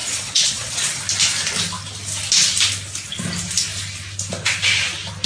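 Water jet from a handheld shower head spraying onto a flat surface: a hissing splash that surges and eases irregularly. There is a sharp click about two seconds in.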